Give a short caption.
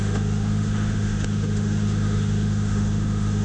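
Boat's outboard motor running steadily at trolling speed.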